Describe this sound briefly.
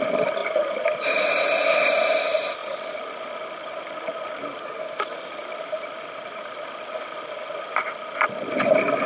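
Scuba regulator breathing.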